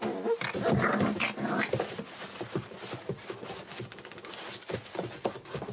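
A litter of young American Bully puppies whimpering and squeaking, with many small scratches and scuffles as they clamber over one another. One clear high squeal comes near the end.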